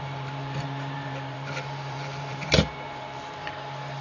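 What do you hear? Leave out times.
Light clicks and knocks of a lens barrel's metal and plastic parts being handled during reassembly.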